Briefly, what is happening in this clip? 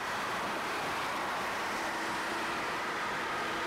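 Steady drone of cars at highway speed, engine and exhaust noise mixed with road and wind noise, heard from inside a moving car.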